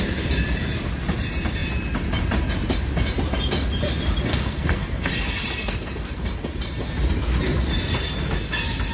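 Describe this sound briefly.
Freight train tank cars rolling past close by: a steady low rumble of steel wheels on rail.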